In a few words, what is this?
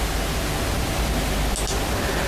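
computer clicks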